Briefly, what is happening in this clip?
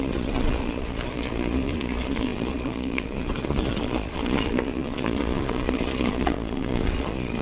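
Dartmoor Primal mountain bike being ridden along a singletrack trail: steady tyre rolling noise with a low hum, and many small rattles and knocks from the bike over rough ground.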